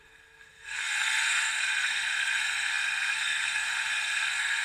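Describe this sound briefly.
Bachmann H2 Atlantic model locomotive's factory-fitted DCC sound decoder playing steam sounds through its small onboard speaker.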